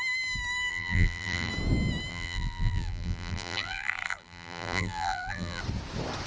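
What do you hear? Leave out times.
A girl screaming on a Slingshot reverse-bungee ride: three long, high screams.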